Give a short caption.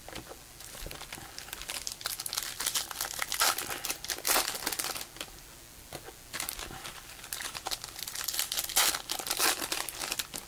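Trading-card pack wrappers crinkling and tearing open while the cards are handled and flipped through: irregular rustles and short snaps.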